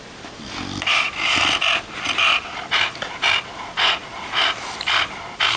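Chow Chow panting in quick, even breaths, about two a second, starting about a second in.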